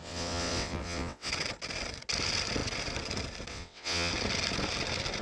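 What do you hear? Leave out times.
Gouge cutting the outside of a large pine bowl spinning on a wood lathe, taking shavings off in several passes broken by short pauses.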